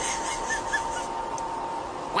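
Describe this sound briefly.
Screams from a shaggy puppet dog.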